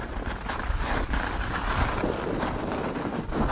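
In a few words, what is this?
wind noise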